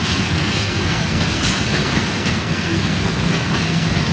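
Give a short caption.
Freight cars of a long mixed freight train rolling past: a steady rumble of steel wheels on rail, with scattered clicks as the wheels cross rail joints.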